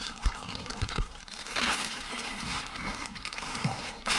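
Clear plastic parts bag crinkling and rustling as it is handled, with a few sharp light knocks about half a second and a second in.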